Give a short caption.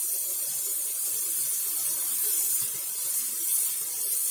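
Gravity-feed spray gun hissing as compressed air atomises paint onto a car's front bumper: a continuous high hiss that swells and eases slightly with the spray passes.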